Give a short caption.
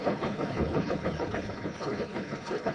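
Steam train running on the rails.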